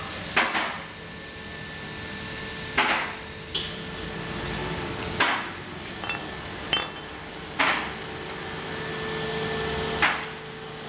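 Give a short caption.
Steady hammering.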